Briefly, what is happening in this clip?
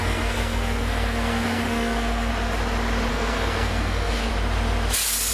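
EMD F40PH-2D diesel-electric locomotives passing at close range at slow speed, their engines running with a heavy low rumble and a steady hum as the train slows for a station stop.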